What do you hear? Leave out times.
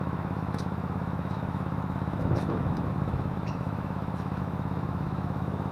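Steady low background rumble, with a few faint pops of a tennis ball struck by rackets.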